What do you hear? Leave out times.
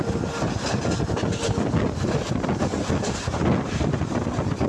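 WDP4D diesel locomotive horn sounded in one long continuous blast as the express runs through a station without stopping.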